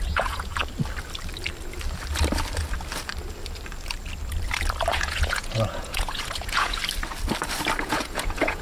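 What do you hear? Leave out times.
Hands splashing and sloshing through a shallow pool of muddy water to grab eels and fish, with irregular wet slaps and splashes.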